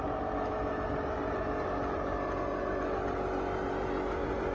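Pickup truck engine held at steady high revs, its rear tyres spinning in place against the pavement in a burnout.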